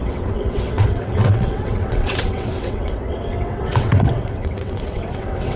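Serrated bread knife sawing through the crust of a freshly baked loaf of beer bread in a few short strokes, with one sharp knock about four seconds in, the loudest sound.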